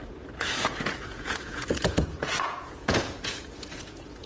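Small cardboard trading-card boxes being handled and set down on a table: a run of light knocks and taps, the sharpest just under two and a half seconds in.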